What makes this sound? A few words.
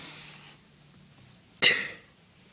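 cough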